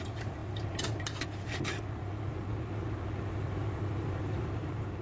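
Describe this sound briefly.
Holy basil leaves deep-frying in hot oil in a wok: a steady sizzle with frequent sharp crackles and pops, and metal utensils scraping and clinking against the wok as the leaves are stirred and scooped out. A steady low hum runs underneath.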